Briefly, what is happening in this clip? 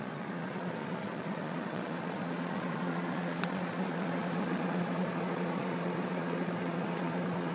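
Ford pickup's engine idling with the hood open.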